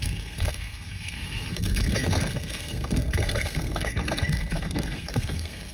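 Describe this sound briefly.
Mountain bike rolling fast over a leaf-littered dirt trail, rattling and knocking over bumps and roots, with a low rumble.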